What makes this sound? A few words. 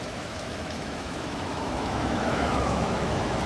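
rain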